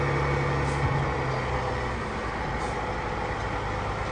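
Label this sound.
truck engine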